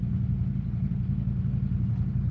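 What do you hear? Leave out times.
Northern Class 333 electric multiple unit standing at the platform, giving a steady low hum.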